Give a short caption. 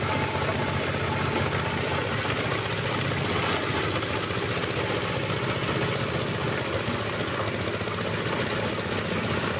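Small single-cylinder diesel engine running steadily under load, driving a shredder that grinds organic waste into a wet mash, a constant clattering machine noise with no let-up.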